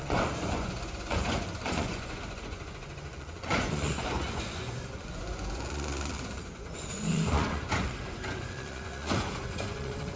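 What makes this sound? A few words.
garbage truck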